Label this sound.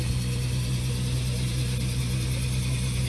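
tractor engine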